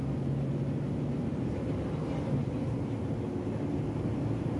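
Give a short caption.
Volvo B9TL double-decker bus under way, heard from inside: its six-cylinder diesel runs steadily under road and body noise, with the slightly annoying hoover sound this bus has picked up.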